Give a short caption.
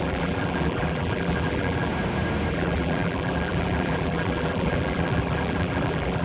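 Steady whirring hum of a standing E7 series Shinkansen's onboard fans and equipment, with a thin high whine held over it.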